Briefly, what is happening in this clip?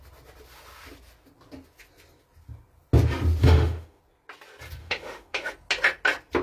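Kitchen handling noises.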